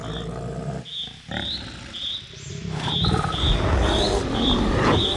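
Bears growling and roaring as they fight, loudest from about halfway through. A high chirp repeats about twice a second behind them.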